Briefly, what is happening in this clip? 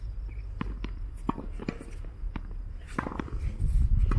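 Tennis balls struck by rackets and bouncing on a hard court.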